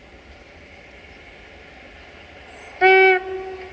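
Diesel railcar of the VT614 type sounding its horn in one short, single-tone blast about three seconds in, loud against the faint, slowly growing noise of the railcar approaching.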